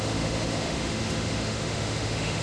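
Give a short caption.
UPS Boeing 767-300 freighter passing high overhead.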